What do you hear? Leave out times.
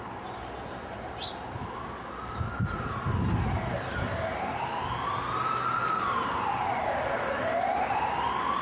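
Emergency vehicle siren in wail mode.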